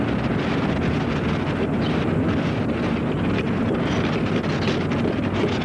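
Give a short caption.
Wind buffeting an outdoor microphone: a steady, loud rushing noise.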